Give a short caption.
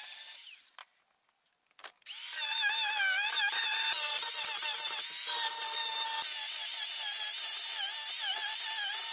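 Corded angle grinder spinning up.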